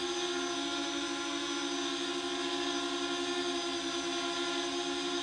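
Parrot ANAFI quadcopter hovering, its four propellers giving a steady hum of two close pitches with a hiss above, measured at about 64 to 66 dB on a sound level meter.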